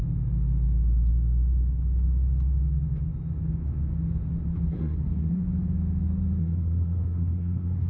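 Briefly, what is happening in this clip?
Airbus A320's CFM56 turbofan engine starting up, heard from the cabin: a low rumble with a hum that rises slowly in pitch as the engine spools up.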